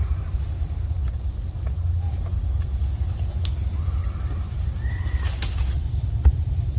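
Forest ambience: a steady high insect drone on two pitches over a low rumble, with scattered light clicks and a couple of faint short chirps, one rising and falling about four and a half seconds in.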